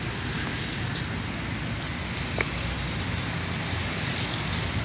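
Steady low outdoor rumble with a few faint ticks and one sharper click about halfway through.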